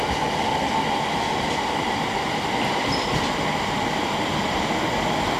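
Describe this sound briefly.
A train at a station platform.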